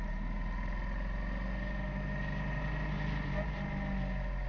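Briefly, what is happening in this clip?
Motorcycle engine running steadily while riding.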